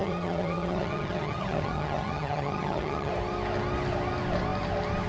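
NHL arena goal horn, edited in: a steady low horn blast under a siren that wails up and down about twice a second.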